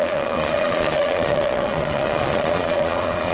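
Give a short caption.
Autorack freight cars rolling past close by: a steady loud rumble and rattle of steel wheels on rail, with irregular clacks over rail joints. A steady high whine runs through it.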